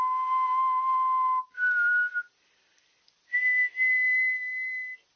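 Someone whistling three long held notes, each higher than the one before, with short pauses between them.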